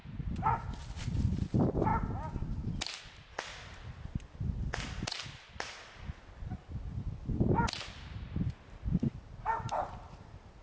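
Several sharp gunshots fired up into the trees at a treed squirrel, a few seconds apart. Between them a Mountain Cur treeing dog gives short barks, over the low rumble of wind on the microphone.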